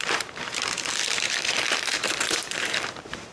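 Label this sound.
plastic bag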